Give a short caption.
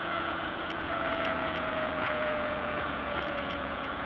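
Old farm tractor's engine running steadily as the tractor drives along the road, heard from on board.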